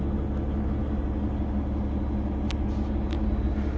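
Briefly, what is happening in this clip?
Cummins X15 diesel of a Peterbilt 389 idling steadily, heard from inside the cab.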